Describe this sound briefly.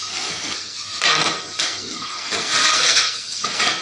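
Long-handled scraper dragged across a concrete cattle-shed floor in about five uneven scraping strokes.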